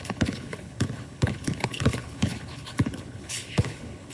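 Basketball bouncing on a hard outdoor court, about eight sharp bounces at roughly two a second as the ball is dribbled.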